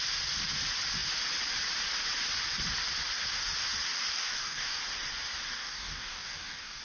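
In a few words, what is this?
hot metal sizzling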